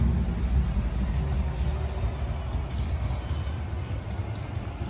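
A vehicle engine's low rumble from the street, slowly fading.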